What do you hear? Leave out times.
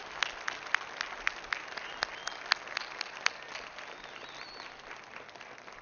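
Crowd applauding.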